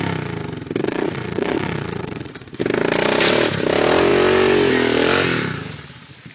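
Yamaha Big Bear ATV's single-cylinder four-stroke engine, just restarted after stalling with tent fabric blocking its intake. It revs in short blips, then is held high for a couple of seconds before dropping back near the end.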